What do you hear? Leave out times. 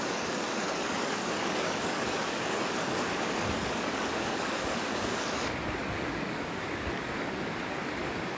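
Heavy rain falling, a steady dense hiss.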